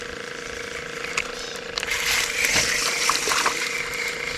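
Steady hum of a small boat motor under way, with water swishing and rushing along the hull from about two seconds in.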